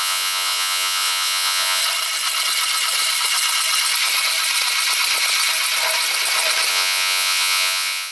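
Miniature metal inline four-cylinder model engine running, its moving parts making a fast, dense, thin metallic rattle that stays steady and cuts off suddenly near the end.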